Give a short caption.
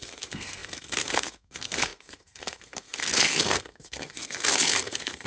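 Wrapping paper crinkling and tearing as a gift is unwrapped by hand, in several bursts with short pauses between.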